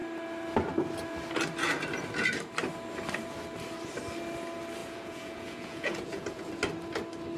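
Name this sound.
wire brush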